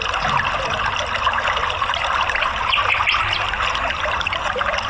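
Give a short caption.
Steady trickle of running stream water.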